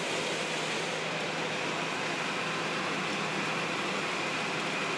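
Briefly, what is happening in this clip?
Combine harvester running steadily while harvesting corn, heard from inside its cab as an even, unbroken machine noise.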